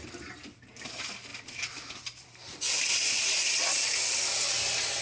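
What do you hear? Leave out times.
Kitchen sink tap running hard onto a phone set in the sink rack, water splashing in a stainless steel sink.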